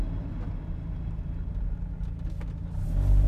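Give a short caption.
Autozam AZ-1's turbocharged 660cc three-cylinder engine under way, steady and slowly dropping in pitch.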